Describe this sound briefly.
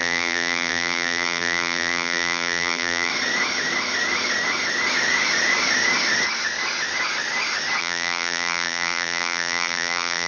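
Small steam engine of a Lego model, a single-acting two-cylinder engine, running: a steady hiss of steam with a high squealing whine that wavers in a quick, even rhythm with the strokes.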